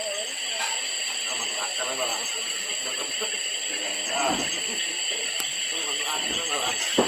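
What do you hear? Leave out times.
Evening chorus of tropical forest insects: a steady, high-pitched drone in several bands, with indistinct voices murmuring beneath it.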